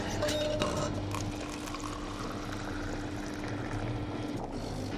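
Coffee vending machine dispensing black coffee into a plastic cup: a few clicks as the button is pressed, then the machine hums steadily while the coffee pours, cutting off near the end.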